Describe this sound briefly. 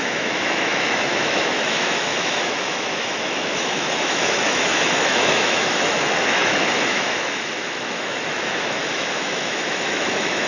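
Ocean surf.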